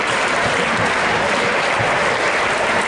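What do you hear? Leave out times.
A large audience of schoolchildren and adults applauding steadily, a dense even patter of many hands clapping.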